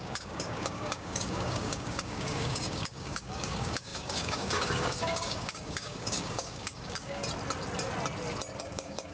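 A steel ladle stirring and scraping chopped green chillies and spices frying in oil in a black kadhai, with a steady sizzle and many quick clicks and scrapes of metal on the pan.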